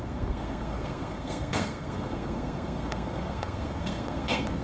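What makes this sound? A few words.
clicks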